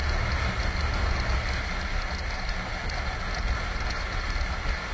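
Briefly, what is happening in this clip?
Benelli RFS 150i motorcycle ridden flat out near its top speed: its single-cylinder engine running steadily at high revs under a heavy rush of wind on the bike-mounted microphone.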